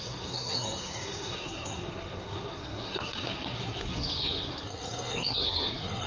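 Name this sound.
songbird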